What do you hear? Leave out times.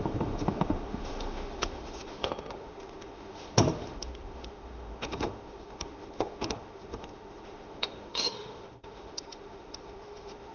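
Metal clinks and clicks as hand tools and car alternator parts are handled and knocked together during disassembly.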